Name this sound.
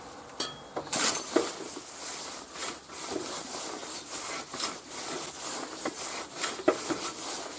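tap wrench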